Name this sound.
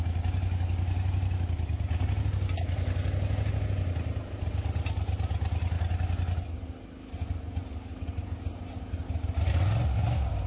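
boat engine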